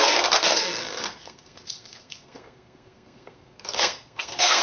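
Two bursts of scraping and rubbing, one at the start and one about three and a half seconds in, each lasting about a second and a half, as the plastic stand of an Asus TUF Gaming VG289 monitor is handled and worked. A few light clicks come in between.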